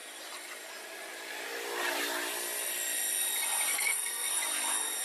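A motor vehicle going by: its engine hum swells about two seconds in and eases off toward the end, with thin steady high-pitched tones over it and a couple of sharp clicks about four seconds in.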